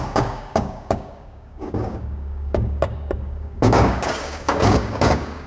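Red mallet tapping the end of a Saginaw power steering pump's input shaft again and again, driving the shaft and vane pump assembly out of its housing: a run of sharp knocks, several a few tenths of a second apart, with metal parts clunking on the steel bench.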